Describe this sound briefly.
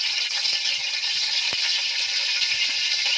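Chicken pieces frying in hot oil in an aluminium wok.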